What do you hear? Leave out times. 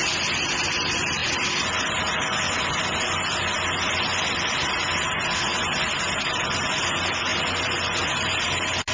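Aluminium rod breakdown wire drawing machine running.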